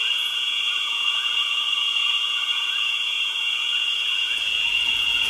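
A steady, high-pitched chorus of calling animals: a continuous trill with a lower, wavering layer beneath it. A low rumble comes in near the end.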